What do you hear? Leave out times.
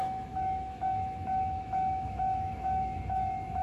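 Japanese level-crossing warning bell ringing in a steady, regular ding-ding while a limited express train passes.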